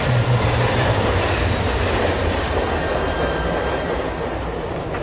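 Subway train running through the station: a steady rushing rumble with a high wheel squeal about halfway through, the noise easing away near the end.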